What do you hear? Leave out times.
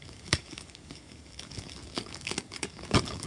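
Thin plastic shrink wrap from a DVD case crinkling as it is handled and crumpled, with a few sharp clicks along the way.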